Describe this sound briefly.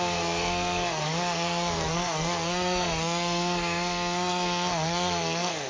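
Stihl MS 382 two-stroke chainsaw revving up and running at full throttle as it cuts into the trunk of a sengon tree.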